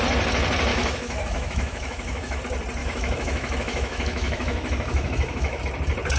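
Tractor diesel engine idling steadily, getting louder near the end.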